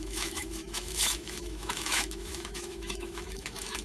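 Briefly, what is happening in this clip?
Paper wrapping being torn and crinkled by hand as a small action figure is unwrapped, in several short rustling bursts.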